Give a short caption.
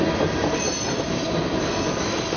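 Loaded or empty coal gondola cars of a long freight train rolling past, with a steady rumble and clatter of steel wheels on rail.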